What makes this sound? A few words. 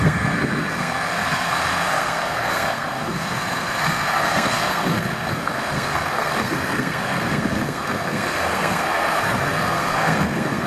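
tractor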